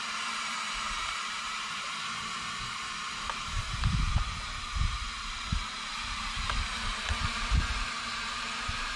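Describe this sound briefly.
Small toy drone's propellers whirring with a steady, slightly wavering whine.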